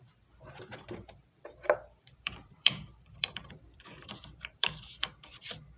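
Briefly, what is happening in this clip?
A series of light clicks and knocks as a DVD is handled and seated in a JFJ Easy Pro disc repair machine.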